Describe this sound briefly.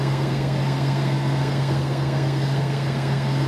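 Helicopter in steady cruise flight, heard from inside the cabin: a loud, even drone of rotor and engine with a constant low hum.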